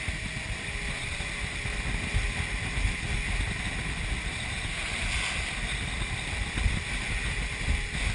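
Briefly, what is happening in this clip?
Open passenger boat under way: steady wind buffeting the microphone in uneven low gusts over a constant hiss of water and boat noise.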